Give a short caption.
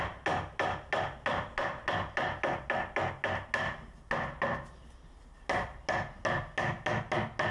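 Rubber mallet knocking beehive panels together into their slots.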